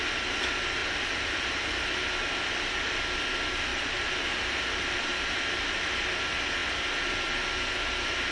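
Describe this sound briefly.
Steady background hiss with a low rumble beneath it and a faint steady tone, unchanging throughout, with no distinct knocks or calls.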